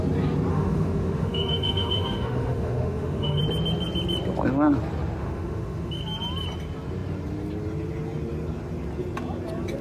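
Three high, steady whistle blasts, each about a second long or less, over a steady murmur of roadside crowd and traffic; a brief shout about halfway through.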